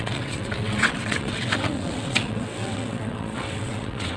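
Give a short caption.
Paper being folded by hand on a tabletop: soft rustling and sliding as fingers smooth it, with a few short sharp creasing presses and taps spread through, over a steady faint hum.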